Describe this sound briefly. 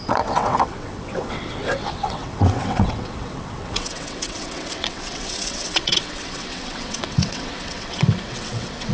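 Hands handling small fishing-kit items: plastic bags rustling and crinkling, with scattered light clicks and taps as a lighter, floats and packets are laid down on cardboard.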